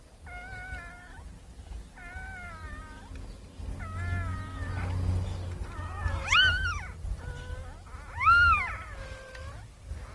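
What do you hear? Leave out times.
Newborn puppies crying: a string of short, high-pitched squeals that rise and fall in pitch.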